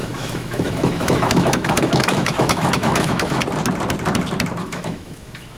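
Audience applause after a speech, a dense patter of clapping that swells about a second in and dies away about five seconds in.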